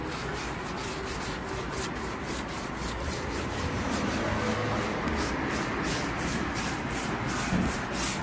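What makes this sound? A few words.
paintbrush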